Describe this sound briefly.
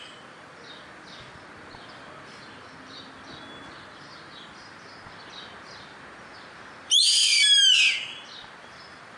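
Yellow-headed caracara calling.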